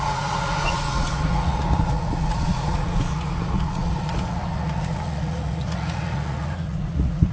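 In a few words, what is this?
engine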